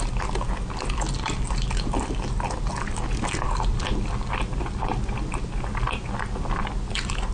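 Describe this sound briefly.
Close-miked eating of sea snails in sauce: chewing and biting on the soft meat with many sharp, irregular wet clicks and smacks.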